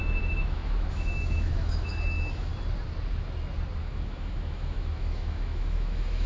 Jianguo Rd., Central Dist., 台中市 - Walking through the road
Walking through the road, Traffic Sound, bus station
Taichung City, Taiwan, 6 September, 17:42